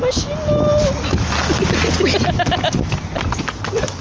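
A person's voice calls out on one held note, followed by a run of rapid rattling clicks and knocks mixed with short bursts of voices.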